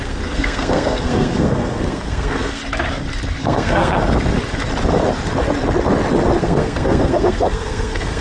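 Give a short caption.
Mountain bike descending a dirt singletrack: tyres rolling over dirt and wind buffeting the camera microphone in a steady rumble.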